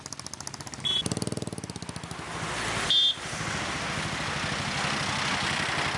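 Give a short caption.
Royal Enfield Bullet single-cylinder motorcycles running.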